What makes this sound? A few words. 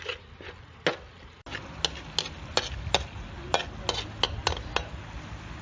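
wok stirring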